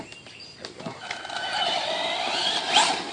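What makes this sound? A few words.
RC truck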